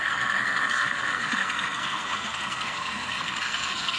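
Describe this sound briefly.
Model railway train running.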